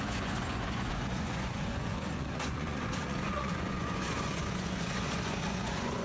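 Wind buffeting the microphone: a loud, steady low rumble with no break.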